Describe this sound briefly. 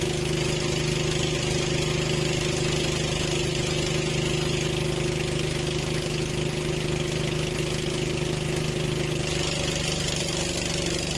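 Boom lift's engine running steadily, its note changing a few times as the boom moves the basket.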